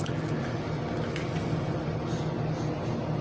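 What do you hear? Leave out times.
Plastic power bank case being worked apart by hand, giving a few scattered sharp clicks and creaks as the halves and battery pack shift. A steady low hum lies under it.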